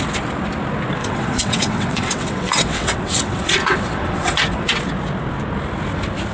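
A run of sharp, irregular clicks and light taps, about ten over three seconds, the loudest from about two and a half seconds in, over a steady background hum.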